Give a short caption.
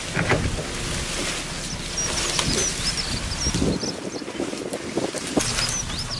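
Cut branches and conifer greenery rustling and crackling as they are dragged off a trailer and thrown onto a brush pile, with wind rumbling on the microphone. A small bird chirps repeatedly, high and faint, over it.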